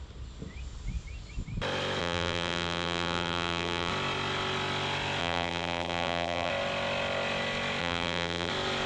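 Electric jigsaw cutting a plywood panel, running at a steady pitch with a constant whine and blade rasp. It starts abruptly about one and a half seconds in, after a little low outdoor background.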